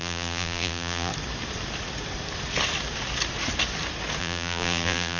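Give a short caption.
Dry fallen leaves crackling and rustling in short scattered clicks as young macaques shift about and feed, over a steady outdoor hiss with a thin constant high whine.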